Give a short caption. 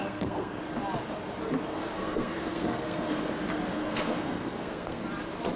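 Dockside and shipboard ambience: a steady machinery hum with scattered knocks.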